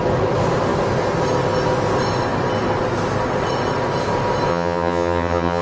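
Steady hum of machinery in a large factory hall, with short high tones coming and going every second or so.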